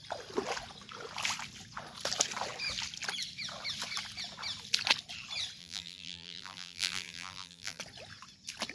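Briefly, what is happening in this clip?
Birds calling.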